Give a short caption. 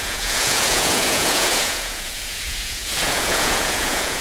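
Small sea waves washing onto a beach.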